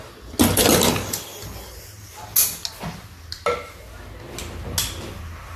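Metal tools or engine parts being handled on a workbench: a clattering metallic jangle about half a second in, then a few separate sharp clicks and knocks.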